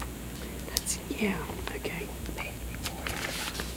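A faint whispered exchange between two people close to a microphone, with a few light clicks of paper handling over a steady low room hum.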